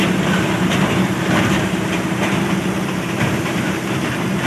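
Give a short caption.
Tata Super Ace mini truck's diesel engine running steadily at low speed, heard from inside the cab, with frequent short rattles and knocks from the body as it rolls over a rough dirt field track.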